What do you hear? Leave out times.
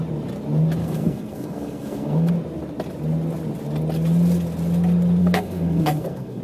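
Jeep Cherokee driving a rough, snowy lane: the engine runs steadily under a lot of knocking and clatter from the bumpy track.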